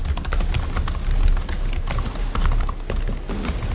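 Irregular clicking of typing on a computer keyboard, picked up by a courtroom microphone over a steady low hum.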